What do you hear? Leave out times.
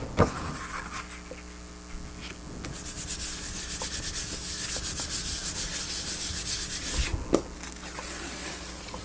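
A hand rubbing the back of a sheet of paper laid on an inked gel printing plate, burnishing it to lift a ghost print.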